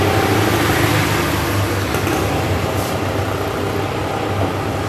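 Steady low mechanical hum with an even background noise.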